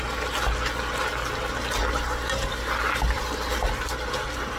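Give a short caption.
Ground beef browning in a pot: a steady sizzle.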